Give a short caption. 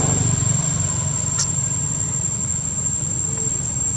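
Outdoor ambience: a steady high-pitched insect drone over a low rumble.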